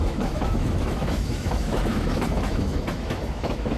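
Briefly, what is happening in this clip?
Narrow-gauge passenger cars of the Durango & Silverton train rolling along the track, a steady rumble with irregular clickety-clack of the wheels over the rail joints, heard from an open car.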